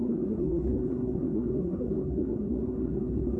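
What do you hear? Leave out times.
A steady low background rumble.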